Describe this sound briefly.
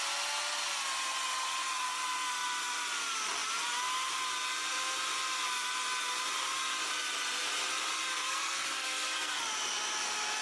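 Electric chainsaw cutting through a green cherry log, its motor whine sagging in pitch under load and picking up again several times.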